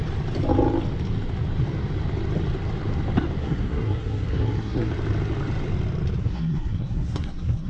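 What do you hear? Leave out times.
A boat motor running steadily under way: a dense, even low rumble with no change in speed.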